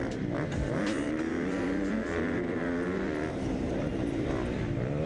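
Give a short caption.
Onboard sound of a KTM 350 SXF four-stroke motocross bike's engine running hard down a dirt track, its pitch rising and falling as the throttle is worked, with another motocross bike close alongside.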